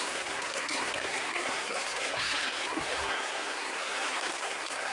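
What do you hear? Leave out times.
Shallow stream water running steadily over rocks, with scattered short scraping strokes as a knife scrapes the scales of a large fish on the stones.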